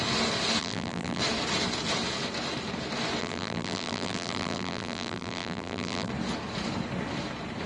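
Hurricane wind and driving rain: a loud, steady rushing noise that swells in gusts, strongest at the start and again about three and a half seconds in.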